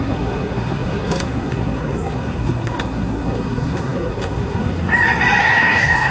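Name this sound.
rooster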